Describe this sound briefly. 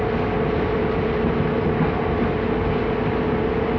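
Cabin noise inside a Scania articulated city bus: a steady drone of engine and running gear, with a steady humming tone over it.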